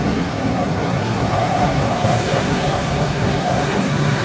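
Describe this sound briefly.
Multirotor drone propellers humming steadily.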